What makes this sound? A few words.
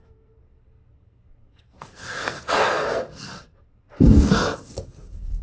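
breathing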